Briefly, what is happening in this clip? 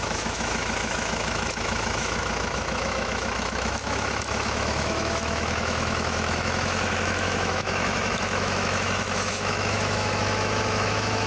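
Small tractor's engine running steadily under load as it pulls a furrow plough through soil, its note shifting a little now and then.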